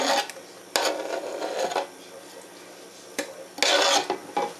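Chopped peach pieces scraped off a cutting board and dropping into a glass measuring cup: three bursts of scraping and clatter with a few sharp clicks.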